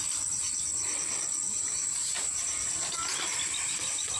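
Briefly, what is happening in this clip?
Insects shrilling.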